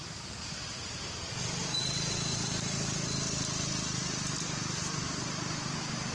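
Steady low rumble of a running motor engine, growing louder about one and a half seconds in.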